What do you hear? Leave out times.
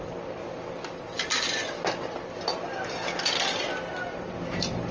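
Aerosol spray paint cans clinking as they are handled on the table.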